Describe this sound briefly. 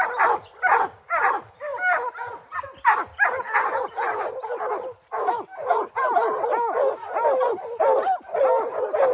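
Several Plott hounds barking treed, their chop barks overlapping in a constant rapid chorus: the sign that the bear is up the tree above them.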